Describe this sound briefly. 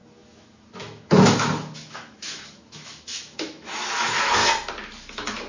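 Plastic buckets and a plastic dipper being handled, knocking and clattering.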